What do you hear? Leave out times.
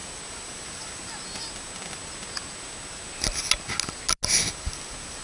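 Handling noise from a handheld camera.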